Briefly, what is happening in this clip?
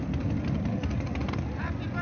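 Several large touring and cruiser motorcycles running past in a procession, a steady low engine rumble, with voices from the crowd over it.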